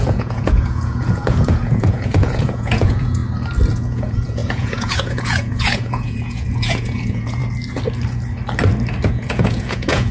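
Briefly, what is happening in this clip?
A pit bull puppy eating raw food (a raw egg with its shell, apple chunks) from a stainless steel bowl: irregular crunching and chewing, with sharp clicks scattered throughout.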